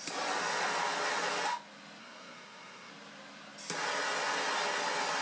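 Torch flame hissing in two bursts of about a second and a half each, a couple of seconds apart, as it is played on the bottom flask of a carbon monoxide generator to heat it gently.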